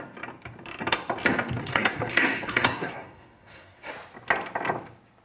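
Ratchet wrench clicking and metal tools clinking as a nut is run down onto a new rear anti-roll bar drop link. The clicking is dense for about three seconds, then gives way to a few short rattles.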